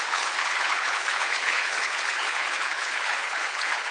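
Audience applause, a dense steady clapping of many hands.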